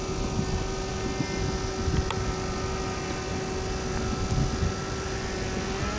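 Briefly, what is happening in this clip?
Electric ducted-fan motor of a radio-control F-16 model jet whining at a steady pitch while in flight.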